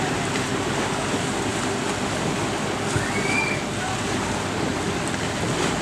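Steady wind and water noise with the faint, even running of a passing pontoon boat's motor. A single short, high rising-and-falling call sounds about three seconds in.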